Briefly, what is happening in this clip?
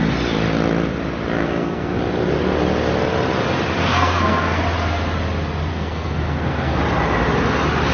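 Jet airliner engines running on the runway, with whining tones that shift in pitch.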